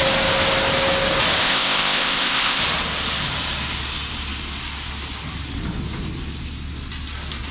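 Clean crushed stone (chip rock) sliding out of a tipped dump trailer bed onto the pavement, a steady rushing hiss that dies down to a softer rush about two and a half seconds in as the load empties.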